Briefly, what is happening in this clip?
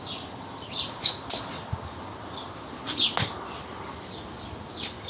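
Running shoes scuffing and tapping on stone paving as a foot is stepped back and forward from a plank.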